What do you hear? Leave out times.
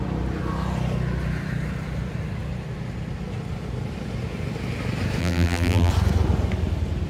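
Steady low motor-vehicle engine hum, with two vehicles passing by.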